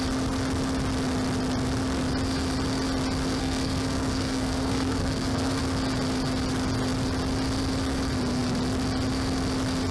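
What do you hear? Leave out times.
Electric motor and propeller of a small FPV model aircraft heard from on board.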